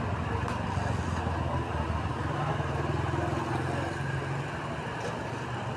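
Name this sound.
traffic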